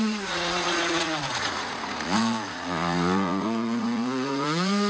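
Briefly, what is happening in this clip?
Suzuki RM80/85 two-stroke single-cylinder dirt bike engine revving hard, its pitch climbing and dropping again and again with throttle and gear changes.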